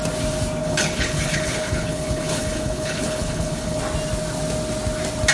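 Steady rumble and hum of a commercial kitchen exhaust hood over a gas range, with sharp metal clinks of tongs against an aluminium skillet about half a second in and twice near the end as the stir-fry is stirred.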